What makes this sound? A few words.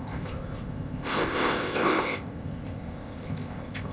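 noodle slurping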